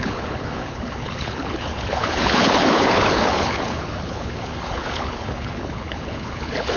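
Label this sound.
ocean waves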